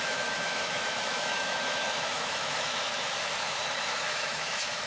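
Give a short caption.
Farm machinery running. First a forage harvester chopping corn, heard as a steady rushing noise.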